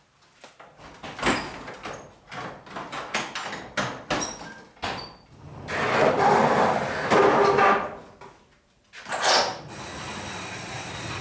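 Footsteps on a concrete floor, then a large metal-clad sliding shop door rolled open along its track, a long grinding rumble with a faint squeal. A short loud clatter follows about a second later.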